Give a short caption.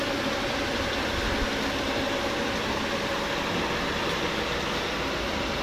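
Steady hum and hiss of a room air conditioner.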